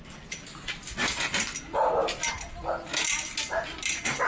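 A dog barking several short times, mixed with voices and clicks; all sound cuts off abruptly near the end.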